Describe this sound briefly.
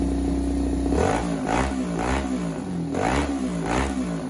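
V-twin motorcycle engine.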